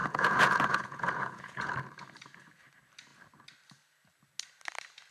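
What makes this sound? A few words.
rustling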